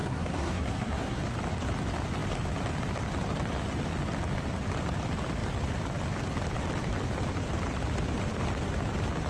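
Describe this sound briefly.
Steady rain falling: a continuous, even hiss of rainfall.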